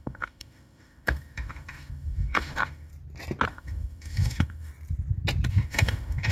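A series of sharp knocks roughly a second apart, the loudest about two seconds in, followed by a stretch of rustling and dull thuds.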